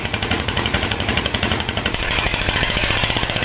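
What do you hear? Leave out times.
The engine of a water pump feeding hoses in a hydraulic gold-mining pit, running steadily, with the hiss of water jets spraying onto mud and rock.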